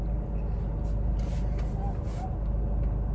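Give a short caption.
Low, steady rumble of a car idling, heard from inside the cabin, with a few short rustles and clicks over it.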